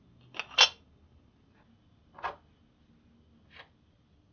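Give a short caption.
Four short, sharp clicks and taps of small hard objects being handled.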